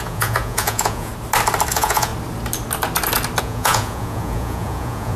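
Typing on a computer keyboard in irregular flurries of keystrokes, ending with one louder click, over a faint steady low hum.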